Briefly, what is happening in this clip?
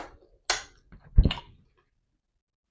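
Close-miked mukbang eating sounds: short, separate mouth noises from eating garri with okra soup.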